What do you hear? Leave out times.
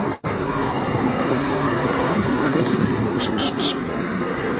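Roadside highway traffic noise with wind on the microphone.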